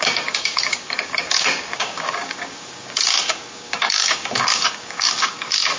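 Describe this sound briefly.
Hand ratchet clicking in short back-and-forth strokes as it turns an end-cap wrench to unscrew an engine oil filter, in irregular runs of clicks.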